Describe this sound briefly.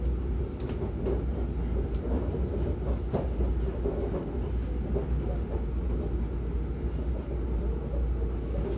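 Hankyu 9000-series electric train running, heard from inside the passenger car: a steady low rumble of the wheels on the rails with scattered clicks from the track.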